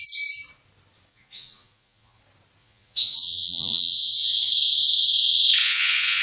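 Red agate canary singing: a few short notes, a pause of about two seconds, then long rapid trills that shift in pitch twice, the last one loudest.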